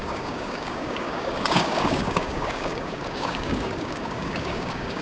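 Sea water washing steadily against shoreline rocks, with a brief louder rush about two seconds in. Faint clicks come from a spinning reel being wound in during a surface-lure retrieve.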